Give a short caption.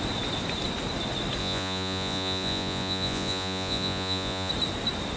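Short-eared brushtail possum calling.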